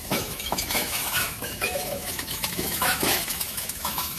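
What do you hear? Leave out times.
Steel scrap from dismantled motors clanking and clinking as pieces such as casings, end covers and rings are tossed onto and sorted on the ground.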